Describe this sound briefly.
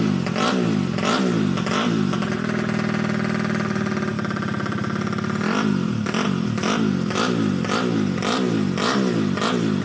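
Yamaha Jupiter Z underbone's four-stroke single-cylinder engine, bored to 130cc for road racing, revved hard on the stand.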